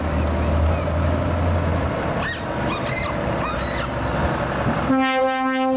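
Renault Trucks T tractor unit's diesel engine running as it pulls away. About four and a half seconds in its air horn sounds for roughly two seconds as a few short toots in quick succession.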